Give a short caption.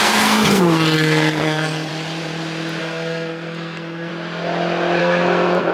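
Rally car engine at high revs, loudest as the car comes by close.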